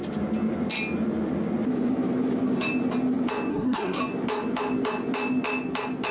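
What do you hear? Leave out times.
Hand hammer forging a red-hot steel bar on an anvil.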